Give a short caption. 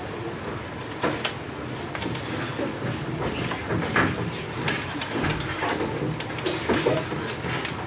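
Footsteps and scattered knocks and clicks as actors walk onto a stage, over a steady bed of hall and audience noise.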